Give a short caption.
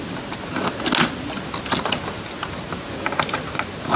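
Irregular small clicks and taps of an HP Omnibook XT1000s laptop's plastic and metal parts being handled while it is taken apart.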